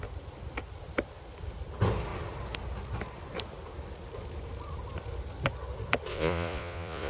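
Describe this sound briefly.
Insects trilling on one steady high note, with scattered sharp clicks and scratches as fingers scrape into a flower bud on a dragon fruit stem.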